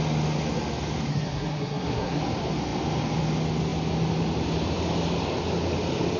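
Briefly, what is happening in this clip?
Traffic on a busy city road passing close by, with a steady low engine drone from passing vehicles.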